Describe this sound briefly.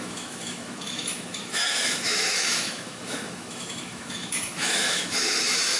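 A man breathing hard from the effort of pull-ups.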